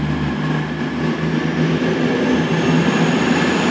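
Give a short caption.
Class 221 Super Voyager diesel-electric train pulling away from the platform.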